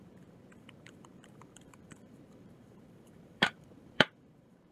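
Tarot cards being handled, with light scattered clicks, then two sharp knocks about half a second apart a little past halfway through.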